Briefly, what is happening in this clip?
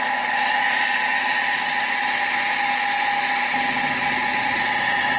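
Electric water pump running steadily, its motor giving a constant high whine with a hiss underneath.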